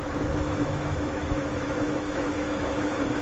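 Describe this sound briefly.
Bosch Logixx WFT2800 washer dryer in its main wash: the drum motor hums steadily while the load tumbles.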